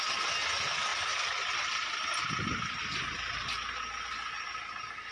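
Tipper truck's engine running nearby, swelling briefly about two and a half seconds in, over a steady outdoor hiss.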